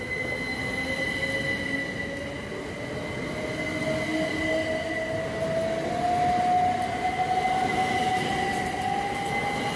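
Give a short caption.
Southern electric multiple unit pulling out along the platform. Its traction motor whine rises steadily in pitch as it gathers speed, over a steady high tone and the rumble of the wheels on the rails.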